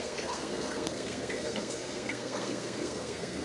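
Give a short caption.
Steady trickling and dripping of water from a rack of aquarium tanks and their filters, over a low even hum.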